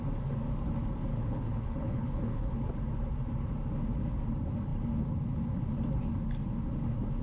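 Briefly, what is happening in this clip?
Wind and tyre noise of a road bike racing at speed, picked up by a bike-mounted action camera.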